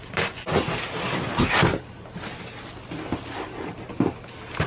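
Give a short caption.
A cardboard shipping box being opened and unpacked by hand: irregular rustling and scraping of cardboard flaps and packing, with sharp knocks and clicks.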